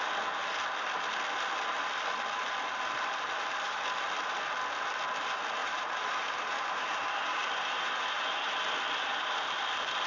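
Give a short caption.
Steady road and tyre noise inside a moving car on a wet highway, picked up by a dashcam microphone, with a faint steady whine.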